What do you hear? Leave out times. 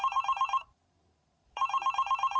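Smartphone ringing with an incoming call.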